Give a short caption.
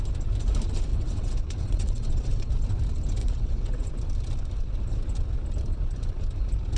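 Steady low rumble of a car's engine and road noise, heard from inside the moving taxi, with faint light clicks and rattles.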